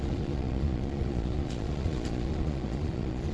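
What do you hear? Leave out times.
Transdev Keighley bus 1808's engine and drivetrain running as the bus drives along, heard from inside the passenger saloon. The engine note rises and falls, with a few sharp knocks and rattles from the body.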